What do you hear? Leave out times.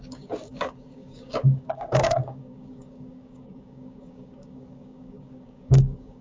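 Cardboard box and plastic wrapping of a tower CPU cooler being handled and unpacked: rustling and crinkling with a few sharp knocks.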